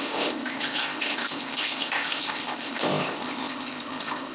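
Hot water poured in a thin stream from a plastic scoop into a vat of cheese curds and whey, trickling and splashing, with a couple of louder splashes about two and three seconds in. This is hot water added to warm the curd to 33 °C. A steady low hum runs underneath.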